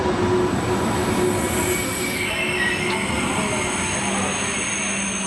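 KTX high-speed train rolling into the station and slowing: a steady, loud rumble of wheels on rail, with thin high squealing tones setting in about halfway.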